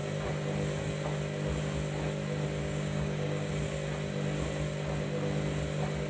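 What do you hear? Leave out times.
Candy front-loading washing machine's drum motor humming steadily as it tumbles a sudsy load mid-wash.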